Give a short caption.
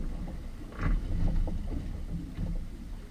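Sea water slapping and lapping against the hull of a drifting fibreglass fishing boat, with a steady low rumble and a faint steady hum underneath.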